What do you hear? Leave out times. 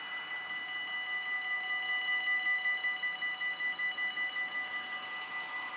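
Warning bells of a Dutch automatic half-barrier level crossing ringing fast and evenly, signalling an approaching train while the barriers lower.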